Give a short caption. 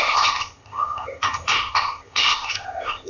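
Metal spoon stirring and beating a thin gram-flour batter in a bowl, clinking and scraping against the bowl in quick, irregular strokes.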